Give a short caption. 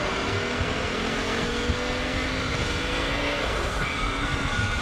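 Tesla Model S 85's large rear drive unit running under load, a loud low and high-pitched rattling noise that sounds like a V8.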